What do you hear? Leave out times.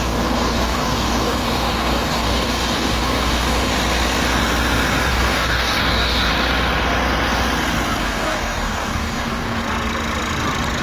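A diesel engine idling steadily.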